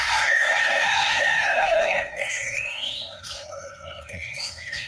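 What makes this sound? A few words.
rooster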